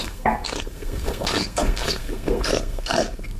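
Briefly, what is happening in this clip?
Red wine being tasted: a series of short slurps as the taster draws air through the wine in his mouth.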